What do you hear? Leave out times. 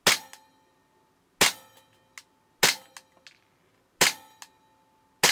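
ASG CZ SP-01 Shadow gas blowback airsoft pistol (KJ Works-made) firing, its slide cycling with a sharp crack on each shot.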